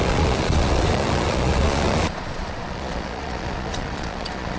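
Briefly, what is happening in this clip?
Steady rushing noise of sea surf and wind.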